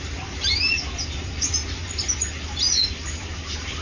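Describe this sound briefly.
Male red siskin singing: quick twittering with high trills and short downward chirps, in bursts throughout.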